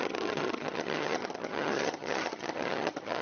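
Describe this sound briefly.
Fireworks going off: a dense, unbroken crackle of many small bangs.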